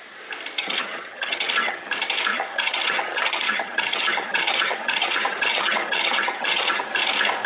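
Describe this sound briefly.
Antique Singer 46K fur sewing machine running.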